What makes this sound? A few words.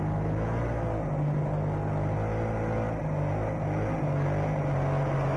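snowmobile engine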